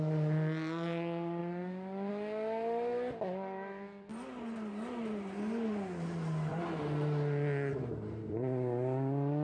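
Peugeot 208 rally car's engine accelerating hard out of a hairpin, its pitch rising steadily and dropping at a gear change about three and a half seconds in. The pitch then wavers up and down for a few seconds and climbs again near the end.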